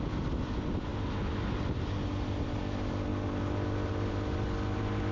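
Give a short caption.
Motorcycle engine running steadily at cruising speed over a steady low rush of noise.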